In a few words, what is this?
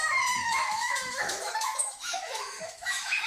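child laughter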